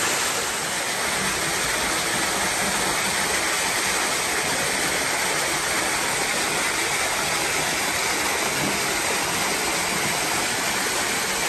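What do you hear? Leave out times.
Water pouring steadily into a shallow concrete pool, a constant rushing.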